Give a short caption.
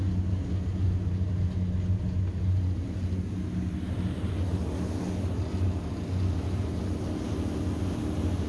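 Cabin cruiser under way at speed: a steady, loud low engine drone with wind and rushing water over it.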